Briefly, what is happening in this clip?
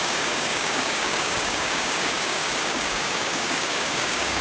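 Steady heavy rain falling.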